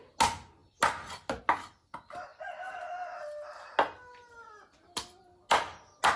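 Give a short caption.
Knife chopping fish on a cutting board.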